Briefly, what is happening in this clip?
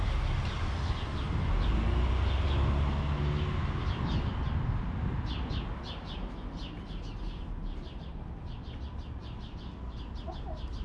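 Street ambience.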